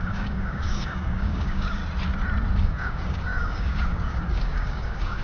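Gusting wind rumbling on the microphone, with birds calling over and over in the background.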